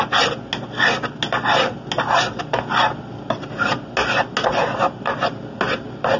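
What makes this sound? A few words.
spatula scraping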